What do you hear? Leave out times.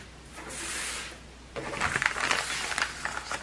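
Rustling and crinkling of a clear plastic cross-stitch kit bag and paper pattern sheets being handled and slid across a tabletop, with small scrapes and taps.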